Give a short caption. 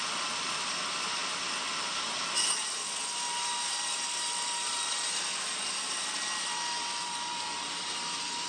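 Band sawmill blade cutting through a teak beam: a steady hiss of the saw in the wood.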